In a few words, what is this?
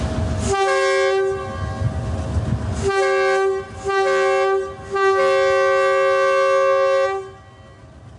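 diesel locomotive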